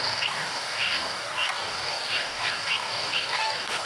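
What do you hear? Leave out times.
Bush ambience: a steady, pulsing high-pitched insect trill with scattered short bird chirps, and a few sharp clicks.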